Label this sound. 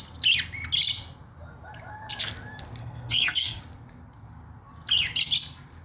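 budgerigar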